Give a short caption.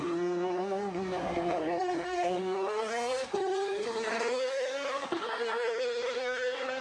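GP2 race cars' 4-litre V8 engines at speed, several engine notes overlapping, pitch climbing through upshifts and falling on downshifts and lifts.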